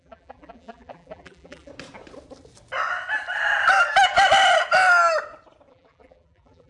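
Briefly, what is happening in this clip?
Roosters crowing.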